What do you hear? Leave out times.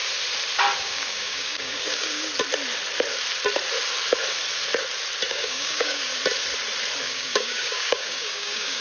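Food sizzling as it fries in a pan, with a spoon stirring and scraping against the pot in scattered clicks.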